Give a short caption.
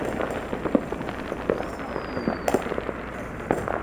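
Distant consumer fireworks and firecrackers going off all over a town: a continuous scatter of small bangs and crackles overlapping one another.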